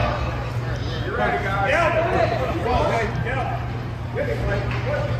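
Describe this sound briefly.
Indistinct voices of players and spectators calling out in an indoor sports arena, over a steady low hum.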